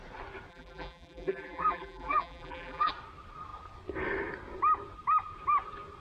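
Dog barking: two runs of three short, high yelps with a pause between them.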